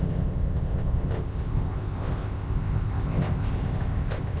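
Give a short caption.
A motor vehicle's engine running, its pitch rising and falling, over a steady low rumble and road noise.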